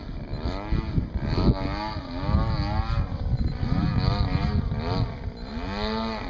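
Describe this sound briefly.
Two radio-controlled aerobatic model planes, an Extreme Flight Yak 54 and an Extra, flying aerobatics overhead.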